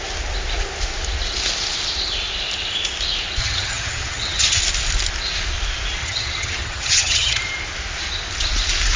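Dry sticks rustling and scraping against one another as they are pushed into the frame of a stick-built debris shelter, in three brief bursts over a faint, steady outdoor background.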